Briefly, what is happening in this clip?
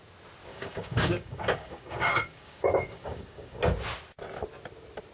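Scattered metallic clinks and knocks of small steel parts handled in a hand-lever arbor press while a pin is pressed into a tool.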